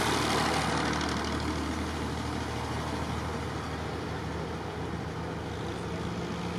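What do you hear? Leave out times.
Tractor engines running as a procession of tractors drives past one after another.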